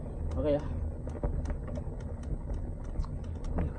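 Mountain bike rolling along a bumpy dirt path: a steady low rumble with scattered clicks and rattles from the bike and tyres.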